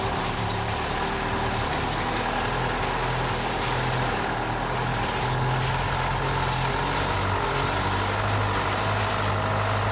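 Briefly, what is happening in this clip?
Dacia Duster's engine running at low speed as the car drives along a muddy, puddled track, with tyre noise.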